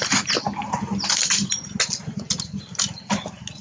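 Irregular crisp clicks and rustles of long-tailed macaques scampering and handling a mango on dry leaves and paving, with a couple of short high bird chirps.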